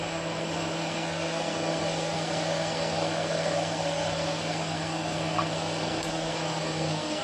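A machine's steady low hum over a background hiss; near the end the hum drops out and comes back in patches. A faint click sounds partway through.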